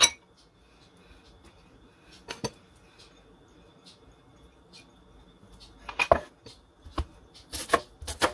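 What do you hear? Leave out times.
Knife chopping on a cutting board.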